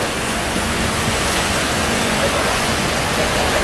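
Steady street noise with a faint low engine hum from an idling car, under a constant rumble of wind on the microphone.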